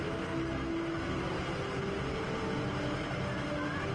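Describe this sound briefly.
Pickup truck engines running as the trucks creep forward in a slow drive-through line, a steady low rumble.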